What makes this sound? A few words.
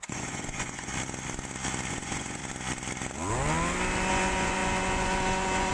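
brush cutter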